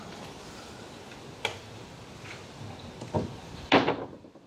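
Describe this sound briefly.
Scattered sharp knocks and clicks from handling a tape measure, a plasterboard sheet and its timber frame.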